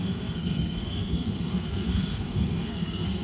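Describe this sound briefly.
Steady machinery drone with a faint high whine, even throughout with no sudden sounds.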